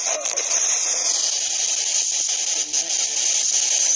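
Handheld spirit box radio sweeping through stations: a steady hiss of radio static, broken by brief chopped snatches of sound, one about half a second in.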